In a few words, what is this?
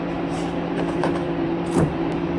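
hum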